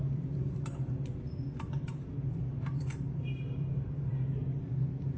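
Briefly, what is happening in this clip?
Clothes hangers clicking and clattering against each other and the rack as garments are handled, a dozen or so light, sharp clicks scattered unevenly, over a steady low background hum.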